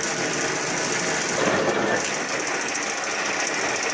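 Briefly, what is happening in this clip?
Roller-fed wood-processing machine running.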